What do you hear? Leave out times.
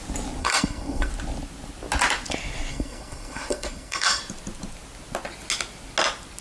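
Scattered clicks and taps of small plastic stamp ink pad cases being handled, opened and set down on a stone countertop.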